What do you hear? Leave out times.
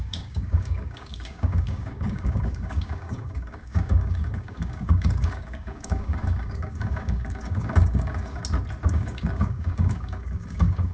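Water sloshing and running from the sediment housing of a whole-house well-water filter as it is unscrewed and drained into a bucket.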